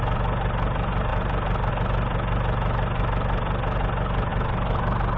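Perkins P4 four-cylinder diesel engine in a Fordson Model N tractor idling steadily, heard close up. The sound cuts off abruptly near the end.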